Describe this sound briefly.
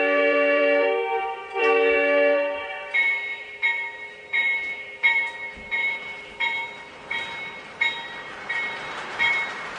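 Sound system of an O-scale model CSX CW44AC diesel locomotive: two horn blasts.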